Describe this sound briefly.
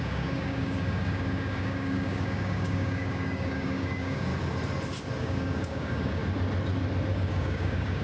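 Amtrak Cascades Talgo train passing close by.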